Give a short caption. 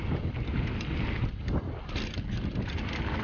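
Mountain bike descending a dry dirt and stony trail: tyres rumbling over loose gravel, with frequent sharp clicks and rattles from the bike. Wind buffets the camera microphone.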